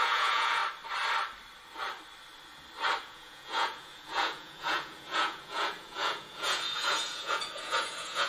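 Steam-locomotive sound from the ESU LokSound 5 decoder in a Gauge 1 model of a Prussian T3 (class 89) tank engine pulling away: a steady hiss of steam for about a second and a half, then exhaust chuffs that start slowly and quicken as the engine gathers speed.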